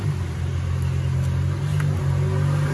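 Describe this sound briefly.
Loud, low, steady motor rumble, holding an even pitch.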